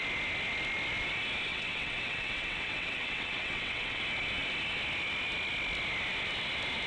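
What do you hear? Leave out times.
Handheld concrete saw cutting into a concrete slab: the motor and blade run continuously with a high whine that sags in pitch a few times as the blade loads in the cut.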